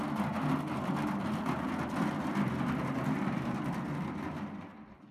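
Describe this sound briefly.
Steel barrel rolling across gravel, a loud rumbling, rattling noise.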